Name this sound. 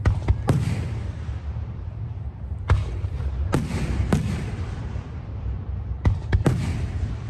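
fireworks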